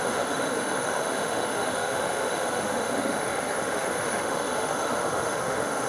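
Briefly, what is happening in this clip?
Jet aircraft engines running: a steady rush with thin high-pitched whines on top.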